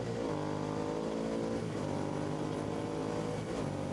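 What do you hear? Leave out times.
Sport motorcycle engine heard from an onboard camera while lapping a racetrack. The revs climb and drop again and again as the bike accelerates through the gears and slows for corners.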